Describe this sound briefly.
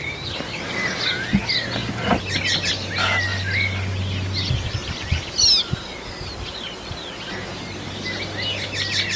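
Several small songbirds singing and chirping, with many short sliding notes and trills over a faint steady hiss.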